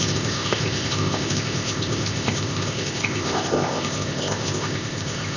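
Reef aquarium running: water trickling and splashing over a steady low pump hum, with a faint click about half a second in.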